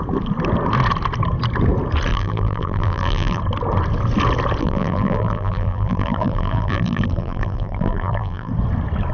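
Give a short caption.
Rough, surf-churned sea heard underwater: a loud, continuous rush and gurgle of turbulent water, broken by frequent sharp crackles and splashes.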